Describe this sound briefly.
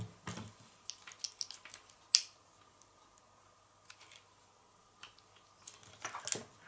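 Plastic K'nex rods and connectors being handled and snapped together: scattered quiet clicks, taps and short rattles at irregular intervals.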